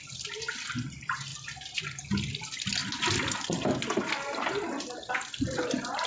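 Water from a garden hose running and splashing onto a motorcycle and the wet floor, a steady hiss with scattered splashes and drips.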